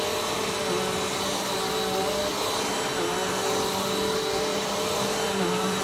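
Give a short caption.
Corded upright vacuum cleaner running steadily on carpet.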